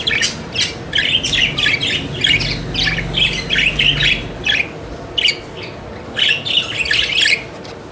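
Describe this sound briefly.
A flock of budgerigars chirping and chattering.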